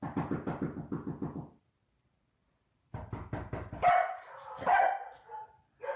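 A Komondor makes low, rapid rattling growls, then barks loudly twice about a second apart, followed by a couple of softer barks.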